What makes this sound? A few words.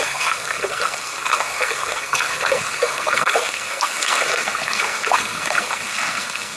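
kayak paddle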